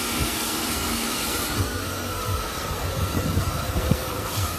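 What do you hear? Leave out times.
Kärcher electric pressure washers running, a steady motor-and-pump hum under the hiss of water spraying from the lances onto bicycles.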